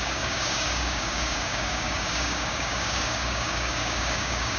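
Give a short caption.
Small rocky cascade waterfall splashing into a pond: a steady rushing of falling water over a low rumble.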